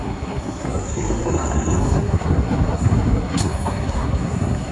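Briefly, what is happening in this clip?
Mumbai local electric train running on the track, heard from inside a coach: a steady rumble of wheels and carriage.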